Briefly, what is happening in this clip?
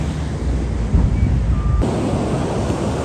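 Ocean surf washing onto a beach, a steady rush with wind buffeting the microphone.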